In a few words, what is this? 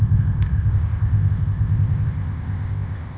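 engine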